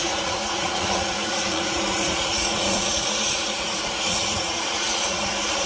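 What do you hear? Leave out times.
Heavy equipment's diesel engine running steadily.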